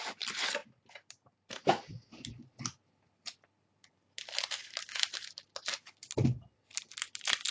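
Crinkling and crackling of plastic trading-card wrappers and sleeves being handled, in irregular spurts with short pauses, and a soft knock about two-thirds of the way through.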